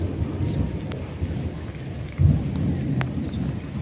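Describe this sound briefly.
Rolling thunder.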